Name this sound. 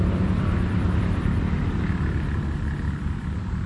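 engine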